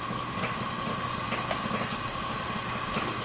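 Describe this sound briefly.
Stovetop kettle heating on a gas burner, hissing steadily with a faint steady tone.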